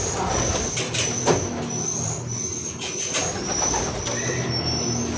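Domestic pigeons cooing low, with a thin, high-pitched peep repeating about twice a second over them.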